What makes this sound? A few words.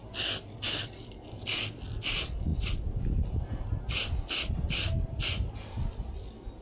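spray can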